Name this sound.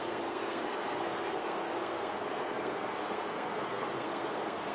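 factory machinery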